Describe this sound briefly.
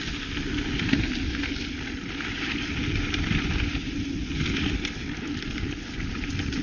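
Mountain bike riding a dirt trail: a continuous rumble and crackle of tyres on dirt, with the bike rattling over bumps. The noise rises and falls as the ground changes.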